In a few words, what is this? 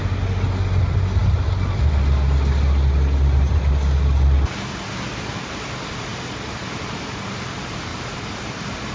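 waterfall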